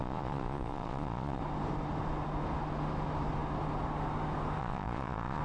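Honda Gold Wing touring motorcycle cruising at highway speed, heard from the rider's seat: a steady low engine drone under a constant rush of wind and road noise.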